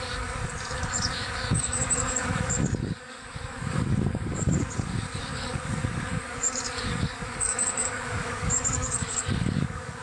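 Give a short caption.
A swarm of bees buzzing steadily as they crowd over scattered birdseed, with chickadees calling again and again in short high series in the background.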